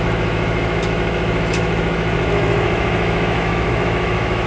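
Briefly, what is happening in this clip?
Yanmar EG83Y tractor's diesel engine running steadily under load while pulling a plough through paddy soil.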